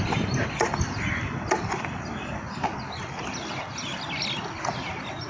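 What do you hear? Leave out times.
A curved sickle-like chopping blade striking down through cooked chicken into a wooden log used as a chopping block.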